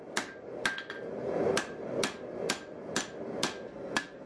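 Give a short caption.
Hand hammer striking glowing Damascus steel on an anvil, shaping a cleaver blank.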